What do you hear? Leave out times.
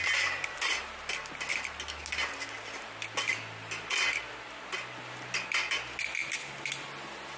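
Metal tongs clinking and scraping on a 14-inch Weber Smoky Joe charcoal kettle grill as the coals are arranged and the cooking grate is set in place: irregular metallic clinks throughout, with a few louder clanks.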